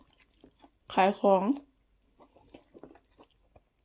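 A person chewing grilled pork, with faint small clicks from the mouth and a few spoken words about a second in.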